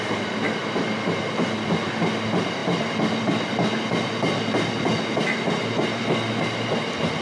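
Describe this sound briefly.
Container wagons of an intermodal freight train rolling past, a steady rumble of wheels on rail.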